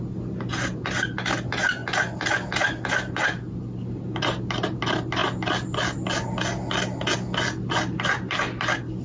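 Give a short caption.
Knife blade scraping over a carved ash-wood spoon, smoothing out the ridges.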